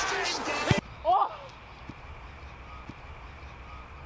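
A dull thud about a second in, then a short yell that rises and falls in pitch; a couple of faint thuds follow.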